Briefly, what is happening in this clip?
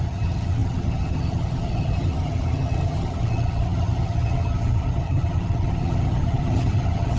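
Two coupled Class 66 diesel locomotives running light, their two-stroke V12 engines giving a steady low sound that grows louder as they approach and reach the listener.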